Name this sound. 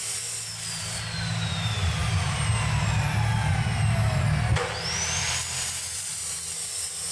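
machine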